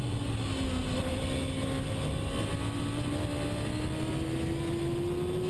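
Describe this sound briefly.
Shortcar racing car's engine heard from the cockpit, running hard at high revs.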